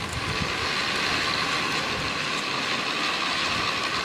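Steady whirring hiss of a skybike rolling along its cable, its pulley wheels running on the line as it is pedalled.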